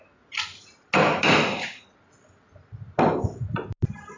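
Metal knocks and scraping from a ratchet pipe-threading die working on a steel pipe clamped in a pipe vise: a loud knock about a second in, then a scrape that ends in a sharp click near the end.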